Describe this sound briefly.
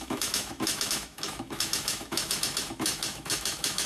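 Hermes Ambassador manual standard typewriter being typed on quickly: a fast, dense run of key and typebar strikes against its rock-hard platen.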